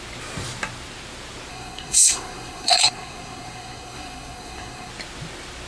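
A beer bottle being opened: a short hiss of escaping gas as the cap comes off, about one and a half seconds in, then a brief metallic clink just after. A few faint small clicks are handling sounds.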